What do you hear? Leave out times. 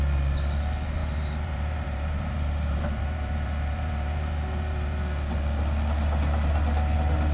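Doosan DX55 mini excavator's Yanmar 4TNV diesel engine running steadily under digging load, with a few short knocks from the bucket working the dirt and rock.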